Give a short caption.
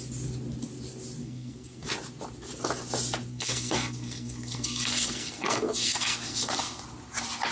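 Paper being handled: a glossy sticker sheet and photocards set down on a table and a folded paper poster opened out, giving scattered rustles, crinkles and light taps.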